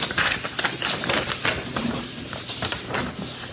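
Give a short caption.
Sheets of paper being handled and shuffled close to the microphone, a run of small crinkles and rustles.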